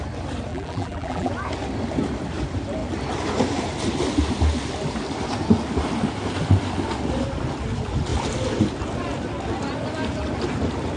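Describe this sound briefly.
Pool water splashing under a child's kicking feet as she swims on her back: a steady wash of water noise broken by small, irregular splashes.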